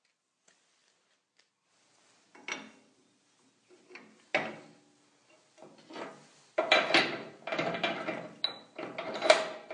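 Steel parts knocking, clinking and scraping together as they are fitted by hand into a loader bucket's tilt-pivot bracket. A few separate knocks start about two and a half seconds in, then a busier run of clatter and scraping comes over the last few seconds.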